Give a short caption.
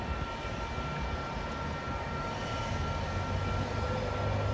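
Hi-rail pickup truck approaching along the railroad track.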